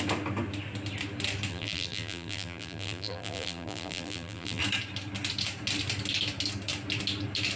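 Tempering crackling in hot oil in an aluminium kadai: rapid, irregular pops and spits that grow thicker through the second half.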